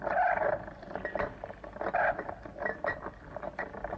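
Film soundtrack of a medieval battle scene: a rapid, irregular series of knocks and clanks, with two loud roaring bursts about half a second in and just after two seconds.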